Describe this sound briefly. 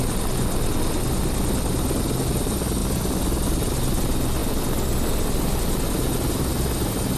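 Steady helicopter noise: a low rotor drone with a thin, high turbine whine above it.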